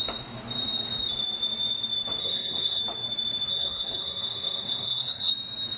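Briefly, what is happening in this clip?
Kintetsu 80000 series 'Hinotori' train's wheels squealing as it moves slowly along the station track: a high, steady squeal over a low rumble, with a few faint clicks.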